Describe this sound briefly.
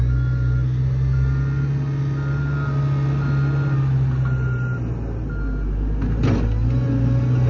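Caterpillar 906 compact wheel loader's diesel engine revving up and dropping back in turns while it manoeuvres.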